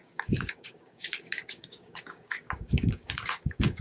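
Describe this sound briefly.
Paper banknotes being folded and slid into clear plastic binder sleeve pockets: quiet, irregular crinkling and rustling, with a few soft thumps as the hands press on the binder.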